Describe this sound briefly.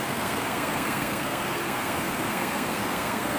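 Fast, shallow river rushing over boulders in white-water rapids: a steady, loud rush of water.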